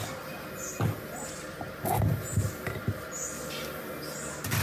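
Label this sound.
metal knocking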